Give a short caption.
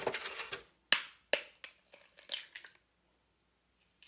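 Hen's eggs being cracked and pulled open by hand over a plastic mixing bowl, one after another.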